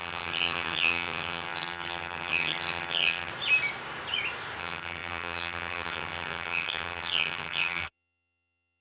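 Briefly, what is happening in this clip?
A small bird chirping over and over in short runs of two to four high notes, over a steady outdoor background hiss.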